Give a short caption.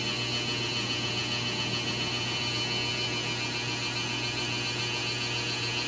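Steady low hum with a higher whine above it, unchanging in pitch and level.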